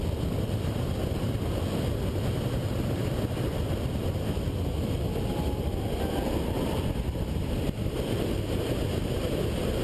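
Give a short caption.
Subaru Impreza 2.5i's 2.5-litre flat-four engine running, buried in a steady loud rush of wind and road noise.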